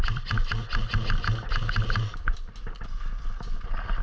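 Footsteps and rustling as a player moves quickly through dry grass and brush. A quick regular clatter, about six a second, runs through the first two and a half seconds, then gives way to looser rustling and knocks.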